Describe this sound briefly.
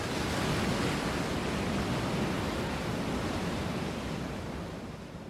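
A steady rushing noise like static or a waterfall.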